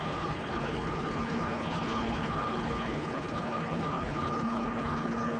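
Steady hum and hiss of a subway train standing at a station platform with its doors open, its auxiliary equipment running, with a thin steady high whine over a low hum.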